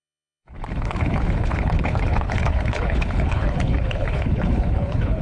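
People's voices over a loud, rumbling background, cutting in abruptly about half a second in, with many sharp clicks through it.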